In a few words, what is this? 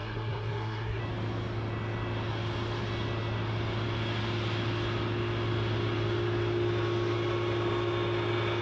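jet engine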